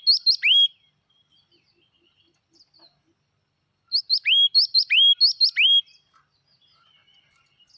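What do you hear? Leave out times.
Yellow-cheeked tit singing: five loud phrases of three or four ringing notes, each note slurring down in pitch.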